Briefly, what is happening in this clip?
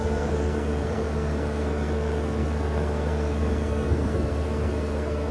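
Bobcat skid-steer loader's diesel engine running steadily under load, driving a hydraulic rotary sweeper brush that scrubs grit off a gravel base course.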